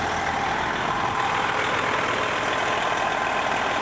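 2006 Freightliner Century's Detroit Diesel Series 60 inline-six diesel engine idling steadily.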